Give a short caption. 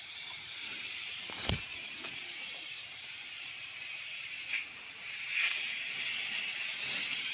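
High-pressure spray lance on a hose hissing as it throws a fine mist onto fruit trees.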